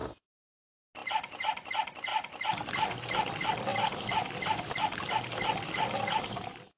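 Water running from a miniature hand pump's spout into a small metal bucket, over a rapid, even ticking of about six beats a second. The flow gets fuller about a third of the way in, and the sound cuts off suddenly near the end.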